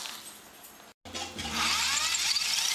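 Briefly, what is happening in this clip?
A few sharp knocks and clicks of metal parts being handled.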